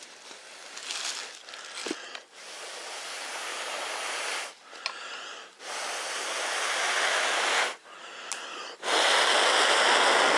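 A man blowing hard into a jute-twine tinder nest to fan a charred-cotton ember into flame: three long, strong breaths, each a little louder, the last the loudest. Before the first breath the dry fibres rustle and crackle in his hands.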